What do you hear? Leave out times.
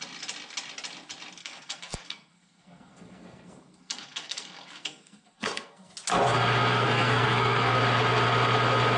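Clicks and knocks of a metal lathe's tool post and handles being set by hand.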